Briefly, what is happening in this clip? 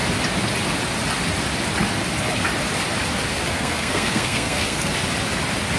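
Heavy thunderstorm downpour: a steady, dense hiss of rain falling on the ground and roof, with a few faint ticks scattered through it.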